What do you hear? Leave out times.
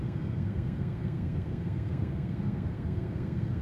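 Steady engine and airflow rumble inside the cabin of an Air Japan Boeing 787-8 on final approach, heard from a seat beside the wing-mounted engine.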